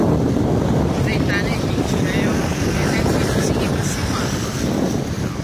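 Wind buffeting the microphone outdoors: a loud, steady low rumble, with faint voices under it.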